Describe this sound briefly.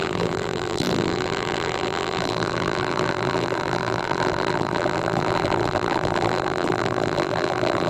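Hydraulic hose crimping machine running, its pump motor giving a steady hum of several tones.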